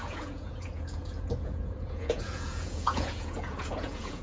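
Water splashing and sloshing in an inflatable paddling pool as children move their hands and legs in it, with a couple of sharper splashes past the middle.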